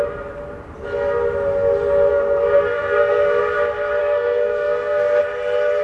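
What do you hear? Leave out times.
Chime steam whistle of a 1922 steam locomotive, sounding several tones at once as a chord.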